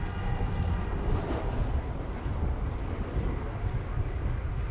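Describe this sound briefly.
Heavy wind rumbling on the microphone of a bike-mounted camera as the fixed-gear bicycle rides fast through city traffic.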